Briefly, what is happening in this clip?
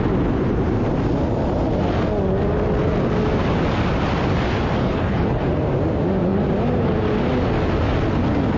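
Stand-up jet ski's two-stroke engine running hard, its pitch rising and falling with the throttle over a constant loud rushing noise.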